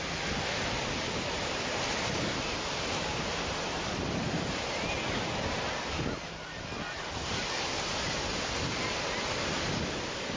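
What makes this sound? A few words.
ocean surf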